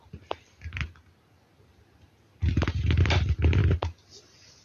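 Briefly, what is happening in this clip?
Scratching and rustling on a nylon tent and its floor mat: scattered light scratches and clicks.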